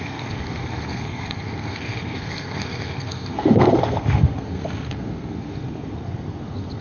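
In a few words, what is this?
water splash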